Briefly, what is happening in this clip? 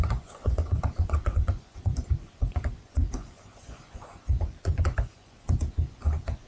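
Typing on a computer keyboard: bursts of rapid keystrokes with short pauses between them.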